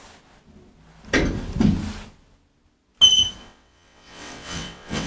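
Elevator car sliding doors moving on a Valmet Otis traction lift, with a short, sharp high beep a little over two and a half seconds in that is the loudest sound.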